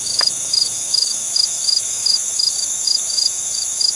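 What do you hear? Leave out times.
Crickets singing.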